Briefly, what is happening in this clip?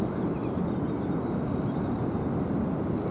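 Steady low rumble of wind and distant surf, with faint short bird chirps scattered through.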